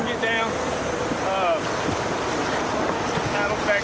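Steady rush of river current around a whitewater raft, with wind noise on the microphone.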